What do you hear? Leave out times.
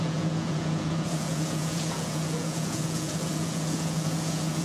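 Steady low hum of commercial kitchen machinery with a constant droning pitch.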